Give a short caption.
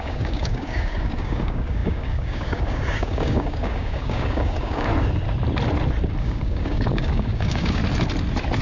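Mountain bike riding fast down a dirt forest trail: wind rushing over the microphone, tyres running over dirt, and many short knocks and rattles as the bike hits bumps and roots.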